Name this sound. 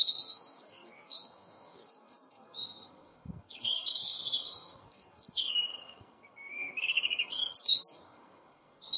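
bird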